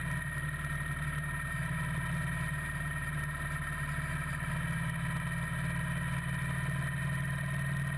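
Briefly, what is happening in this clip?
Motorcycle engine running steadily under way at cruising speed.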